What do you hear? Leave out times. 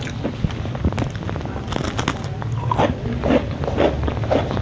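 A person biting into and chewing a thin, crispy kuih kapit (folded egg-wafer 'love letter' cookie), with many irregular crunches and crackles as the wafer breaks in the mouth.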